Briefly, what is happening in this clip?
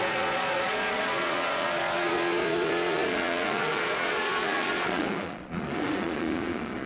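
A 358 cubic inch small-block Chevrolet V8 race engine is held under throttle.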